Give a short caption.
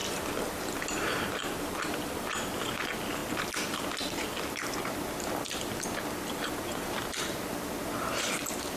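Close-miked mouth sounds of a person chewing moist, tender rotisserie chicken eaten with the fingers: many small wet clicks and smacks throughout.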